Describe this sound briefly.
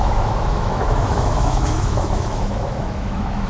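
City road traffic: motor vehicles running and passing by, a continuous low rumble that swells and eases a couple of times.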